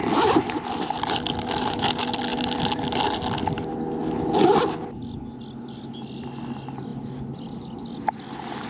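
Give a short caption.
Torqeedo electric kayak motor humming steadily.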